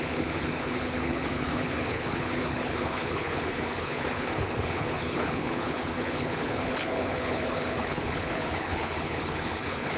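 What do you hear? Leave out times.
Kobelco hydraulic excavator's diesel engine running steadily under load while it digs and swings dirt into a dump truck, with other heavy diesel machinery running alongside. A constant, even engine drone throughout.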